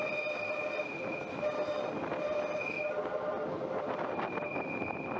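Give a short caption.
Wheels of a vintage metre-gauge passenger train running along the track, with flange squeal from the wheels on a tight curve.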